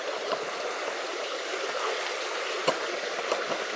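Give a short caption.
Small creek flowing, a steady rush of running water.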